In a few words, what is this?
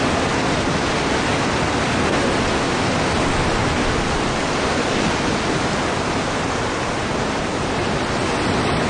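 sea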